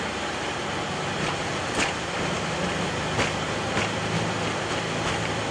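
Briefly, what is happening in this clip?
Boeing 737-800 on its takeoff roll at takeoff thrust, heard from the flight deck: a steady rumble and hum of engines and wheels on the runway.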